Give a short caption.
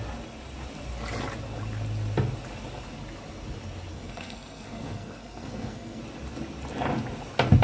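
Hot melted beeswax and water in a metal pot, dripping and sloshing as a ladle lifts set lumps of wax out and lowers them back.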